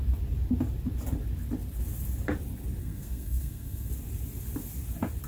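A few scattered soft clicks and taps from handling the telescope's GoTo hand controller while centering a star, over a low steady outdoor rumble.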